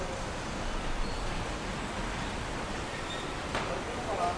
נתנזון, חיפה, ישראל - Haifa
field recording in Haifa downtown
1 April 2021, 10:51